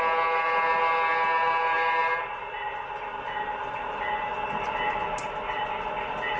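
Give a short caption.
HO scale EMD F3A model diesel's DCC sound playing through its onboard speaker: the engine running over a steady rumble of the train.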